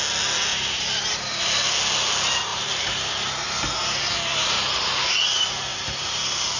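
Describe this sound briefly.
A brood of parrot chicks making continuous raspy, buzzing begging calls together, over a steady low hum.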